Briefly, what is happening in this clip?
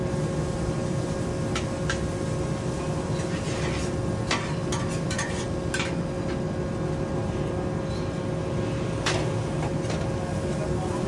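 Metal ladle scraping and clinking against a large wok as Hokkien mee noodles are stir-fried, over a steady roar and hum of the stall's wok burner and extraction.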